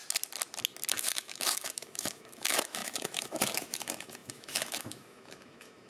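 Foil wrapper of a Donruss football card pack crinkling loudly as gloved hands tear it open, dying away about five seconds in.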